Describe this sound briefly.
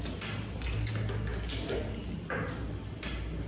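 Eating chicken biryani by hand from plates: scattered soft clicks and small clinks from fingers working rice against the plates, over a low steady hum.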